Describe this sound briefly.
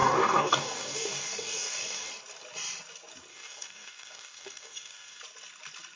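A scuba diver's regulator breath, heard underwater.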